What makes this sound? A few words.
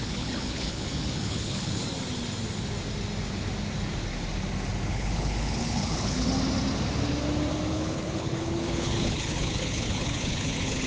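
bus engine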